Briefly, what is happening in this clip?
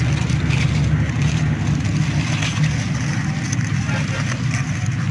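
Crumpled aluminium foil crinkling and tearing in short crackles as a foil packet of kiln-roasted fish is peeled open by hand, over a steady low rumble.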